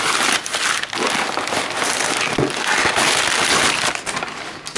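Crumpled newspaper packing crinkling and rustling as it is pulled out of a cardboard shipping box, with one sharp knock about two and a half seconds in. The rustling dies down near the end.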